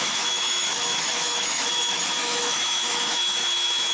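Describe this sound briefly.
Black+Decker BDH2000PL 20-volt cordless handheld Pivot vacuum running with a steady high whine.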